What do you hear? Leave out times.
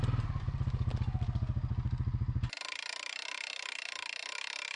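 Two-stroke chainsaw running steadily at high revs on an Alaskan chainsaw mill, ripping boards from a large white pine log.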